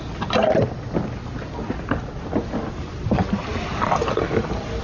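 African elephant chewing apples and sweet potatoes, irregular crunches as her big flat molars crush the fruit to pulp. The loudest crunch comes about half a second in.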